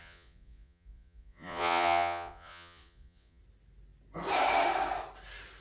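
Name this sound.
breathing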